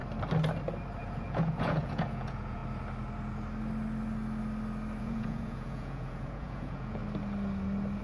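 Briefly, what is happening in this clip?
Case backhoe loader's diesel engine running steadily under hydraulic work as the backhoe arm swings and reaches into the ditch.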